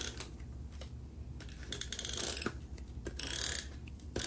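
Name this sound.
tape runner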